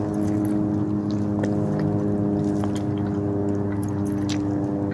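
A steady low hum with several even overtones, with faint scattered light ticks over it.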